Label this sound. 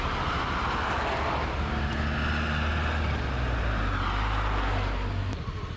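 motorcycle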